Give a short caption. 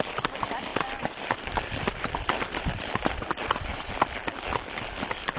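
Hoofbeats of ridden horses moving at a brisk pace, with tack rattling: a steady run of irregular clicks and knocks.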